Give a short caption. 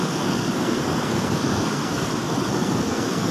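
Fast-flowing stream water rushing steadily, loud and unbroken.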